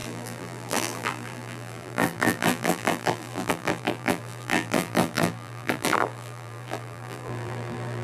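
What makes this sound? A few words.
hammer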